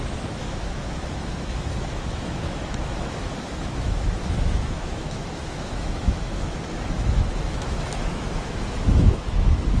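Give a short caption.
Steady wind and sea noise at the pier rail.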